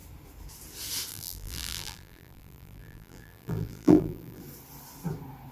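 Rolled paper decal sheets rustling as they are worked out of an opened cardboard postal tube, followed by three soft knocks of the tube being handled, the loudest about halfway through.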